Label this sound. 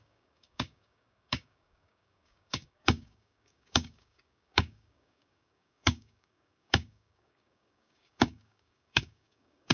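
machete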